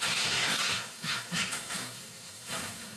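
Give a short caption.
Garlic mushrooms sizzling faintly in a wok just taken off the gas flame.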